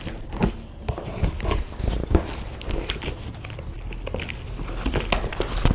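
Scissor point scoring and slitting the packing tape on a cardboard box, heard as irregular scratches, clicks and taps as the box is handled, with a short rasp of tape or cardboard near the end.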